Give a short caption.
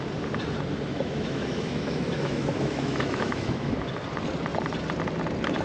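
Wind buffeting the camera's microphone while riding a bicycle, a steady rushing noise with a faint low hum underneath.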